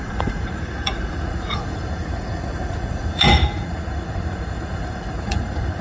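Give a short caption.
Nylon-tipped kitchen tongs clicking against a ceramic bowl as bread is dipped in egg mixture.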